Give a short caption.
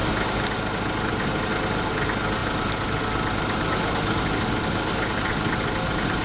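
An engine idling steadily.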